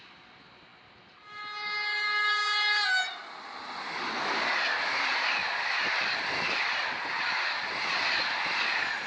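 A passing passenger train sounds its horn, a chord of several tones held for about a second and a half that drops in pitch as the train reaches the microphone. The train then runs past at speed, a steady rushing noise of wheels on rail for about six seconds.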